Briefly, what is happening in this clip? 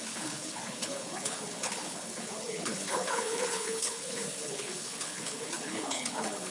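Pieces of steak sizzling on a hot steel teppanyaki griddle, a steady hiss, with the sharp clicks and scrapes of a metal spatula striking the plate as the chef turns and cuts the meat.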